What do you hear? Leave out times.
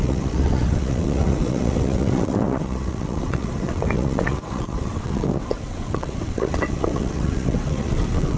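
Wind buffeting the microphone of a camera on a moving bicycle, with tyre rumble and small rattles and clicks as the bike rolls over paving slabs and cobbles.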